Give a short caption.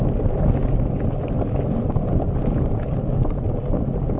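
Mountain bike rolling over a stony gravel road: a steady rumble of knobby tyres on loose stones, with frequent small clicks and rattles from the bike shaking over the rocks.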